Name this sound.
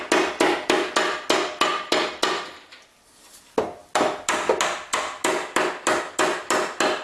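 hammer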